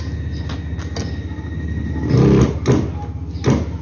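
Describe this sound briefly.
Electric 16-litre knapsack sprayer's pump buzzing in short spurts as it sprays a fine mist, over a steady low hum.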